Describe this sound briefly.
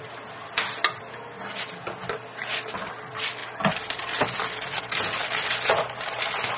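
A few sharp clicks of plastic dome lids being pressed onto plastic takeout cups.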